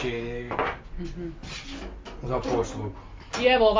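Low talking voices, with a long-handled oven peel scraping and knocking at the mouth of a wood-fired bread oven as baked flatbreads are pulled out.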